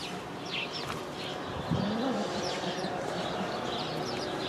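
Small birds chirping, many short quick chirps scattered throughout, with a brief low rise-and-fall sound about two seconds in.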